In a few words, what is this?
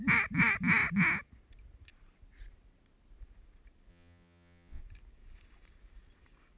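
duck quack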